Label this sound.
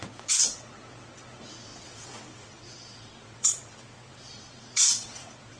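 kitten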